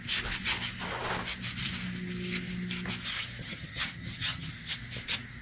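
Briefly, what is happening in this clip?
Shop rag rubbing over a small rubber tie rod dust cover as it is wiped clean with pre-cleaner: a quick run of short, scratchy rubbing strokes.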